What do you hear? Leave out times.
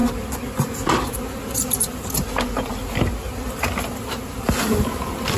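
A swarm of honey bees buzzing in flight around a hive box they have just been shaken into, a steady hum with a few sharp knocks scattered through it.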